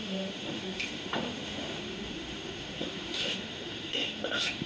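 Diced potato sizzling in ghee in a stainless-steel kadhai while a steel spatula scrapes and stirs it. Near the end, several sharp metal clinks as soaked sago pearls are tipped in from a steel bowl and scraped out with a spoon.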